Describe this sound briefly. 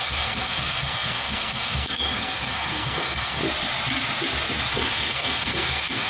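Grated bottle gourd sizzling with a steady hiss as it is tipped into hot ghee in a steel kadhai.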